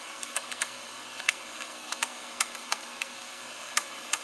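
Computer keyboard keys pressed one at a time: about a dozen unevenly spaced clicks, slow because the typing is done with one hand, over a faint steady hum.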